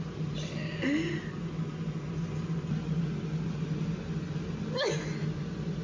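Steady low hum, with a short rising voice sound about a second in and one sharp, falling squeak about five seconds in.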